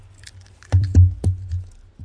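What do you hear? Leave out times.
Clicky Kailh Box Jade switches with tall SA keycaps on a KBD661 aluminium mechanical keyboard, typed in short bursts of crisp clicks with pauses between.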